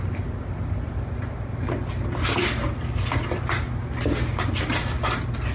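Kittens playing in and around cardboard boxes: a sharp knock about two and a half seconds in, then a run of light taps and scratches from paws on cardboard and the wood floor. A steady low hum runs underneath.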